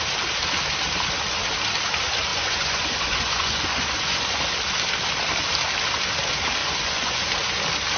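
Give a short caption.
Steady rushing of running water, an even hiss with no breaks.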